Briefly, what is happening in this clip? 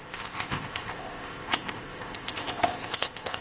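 Typing on a computer keyboard: fast runs of key clicks broken by short pauses.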